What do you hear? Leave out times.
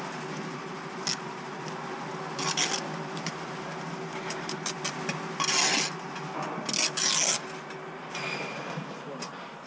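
Steel brick trowel scraping and cutting mortar on a spot board and against bricks, in scattered strokes with occasional sharp knocks, over a steady background hum.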